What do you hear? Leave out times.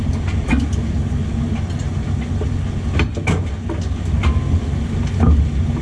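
Toyota 2JZ inline-six in a turbocharged drag car idling steadily, heard from inside the cockpit, with scattered clicks and knocks as the driver moves about and climbs out.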